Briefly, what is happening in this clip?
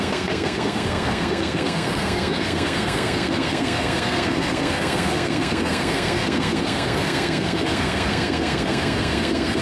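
Freight locomotive horn blowing a chord at the grade crossing.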